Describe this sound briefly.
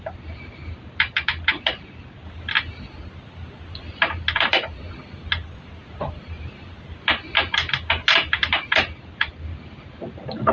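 Small metal clicks and taps in irregular clusters: a magnetic socket on an extension clinking against a tappet and the tappet block in a motorcycle V-twin's cam area as a tappet is lifted out.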